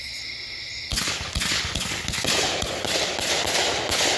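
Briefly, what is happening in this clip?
A Dominator Purple Storm firework cake firing.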